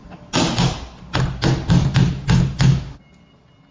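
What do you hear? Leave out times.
Sharp knocks and clicks from a door handle being fitted to an aluminium door frame.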